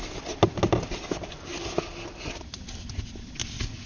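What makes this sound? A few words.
fabric handling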